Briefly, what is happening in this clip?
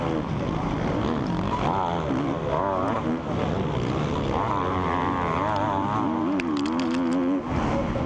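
Four-stroke motocross bike engine, a KTM 350 SX-F, heard from the rider's helmet camera, revving up and down with the throttle through the corners.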